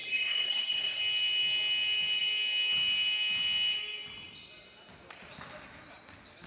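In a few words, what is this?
buzzer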